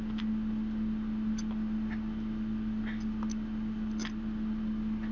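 A steady low hum, with faint scattered clicks and ticks from hands working a strip of clay and a small hand roller on a wooden board.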